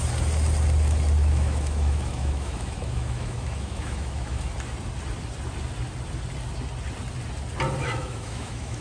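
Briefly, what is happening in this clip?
Steak and onions sizzling on a hot flat-top griddle, with metal spatulas scraping across the griddle as they are mixed.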